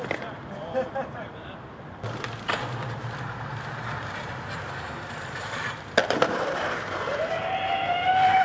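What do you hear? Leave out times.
Skateboard wheels rolling on concrete, with sharp clacks and slaps of boards popping and landing.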